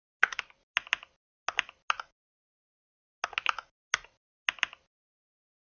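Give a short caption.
Mechanical keyboard being typed on in short bursts of key clicks, with dead silence between the bursts.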